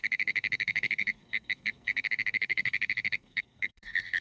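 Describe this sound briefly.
Recorded call of a pine woods treefrog: long trains of rapid, rattling clicks, broken by a few short gaps and brief choppy stretches.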